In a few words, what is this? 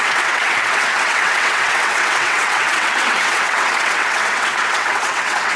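audience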